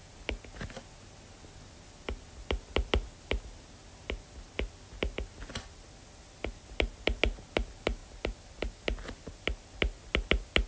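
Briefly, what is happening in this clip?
A stylus tapping and clicking against a tablet screen during handwriting.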